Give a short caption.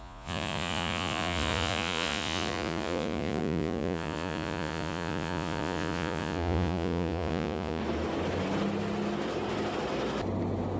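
Diesel engines of heavy farm machinery running: tractors and a forage harvester at work.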